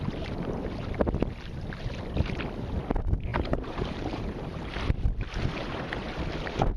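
Wind buffeting the microphone in uneven gusts, over water splashing and lapping on choppy water around a sailing sea kayak.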